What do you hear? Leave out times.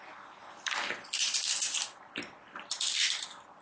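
Bengal cats crunching and chewing hard dried cod: an irregular run of sharp crunches, a few much louder than the rest, with short pauses between.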